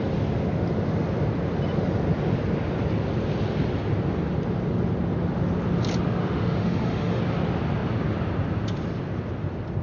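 Steady low drone of ship engines across the water, mixed with wind on the microphone and the wash of the water, with one faint tick about six seconds in.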